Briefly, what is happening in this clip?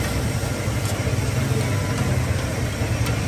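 A steady low mechanical hum, like a running engine, under a constant hiss.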